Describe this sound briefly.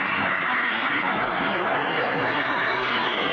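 Jet aircraft passing overhead.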